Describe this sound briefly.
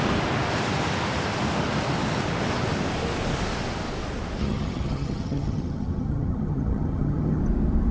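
Rushing noise of wind and sea, swelling and easing in slow waves.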